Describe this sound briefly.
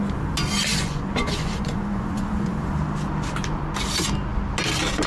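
A pizza peel scraping across the stone floor of an Ooni pizza oven as the pizza is slid out.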